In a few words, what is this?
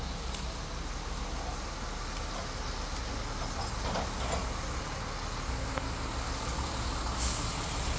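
truck engine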